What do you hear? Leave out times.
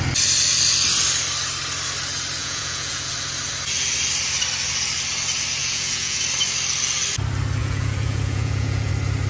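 Engine of a truck-mounted welding rig running steadily with a low hum, and a stick-welding arc hissing and crackling.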